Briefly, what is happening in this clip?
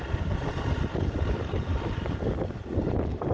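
Motorcycle running while being ridden, with wind rumbling on the microphone.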